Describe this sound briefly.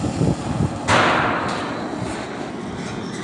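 Dull thuds of copper pipe being bent with a hand bending tool and pressed against a stainless-steel tank.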